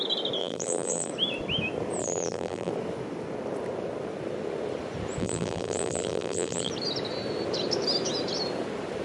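Steady purring chorus of a crowd of breeding common frogs. Small birds chirp and trill over it in short bursts, a little after the start and again in the middle, and wind buffets the microphone now and then.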